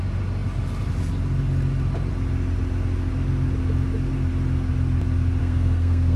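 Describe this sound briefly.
Car engine idling, heard from inside the car.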